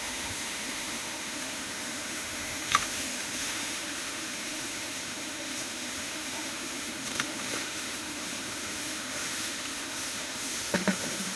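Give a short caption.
Steady sizzling hiss of hot oil and fried onions in a large aluminium cooking pot as raw chicken pieces go in.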